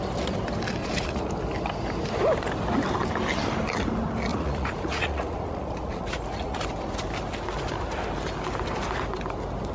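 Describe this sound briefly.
Footsteps crunching on frozen ground strewn with frosty dead leaves: irregular sharp crackles and clicks throughout.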